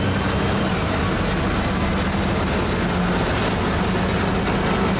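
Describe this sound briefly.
Steady engine and road noise heard from inside a large vehicle driving in city traffic.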